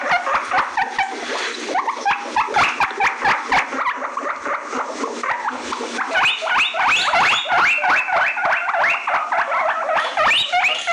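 Guinea pig wheeking: a fast, unbroken run of short rising squeals, several a second, getting louder and higher about halfway through. It is the guinea pig's excited call for attention or food.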